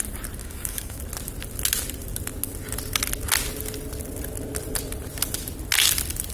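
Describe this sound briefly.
Wood bonfire crackling, with scattered sharp pops at irregular intervals.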